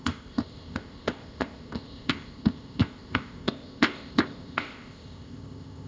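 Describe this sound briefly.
Small hammer tapping on metal at the crankshaft bearing caps of a John Deere 4010 engine.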